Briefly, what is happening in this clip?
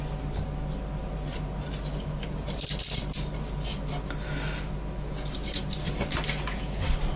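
Handling noise from a BBC Master keyboard assembly with its keycaps removed as it is lifted and turned over.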